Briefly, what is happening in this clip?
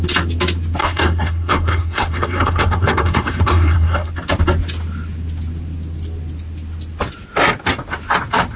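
Irregular clusters of sharp clicks and light taps from screws, a screwdriver and metal case parts being handled as a cooler radiator is fastened into a PC case.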